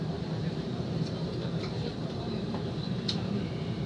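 Steady low hum of a Seoul Subway Line 2 car standing at the platform with its doors shut, just before it pulls away, with one short click about three seconds in.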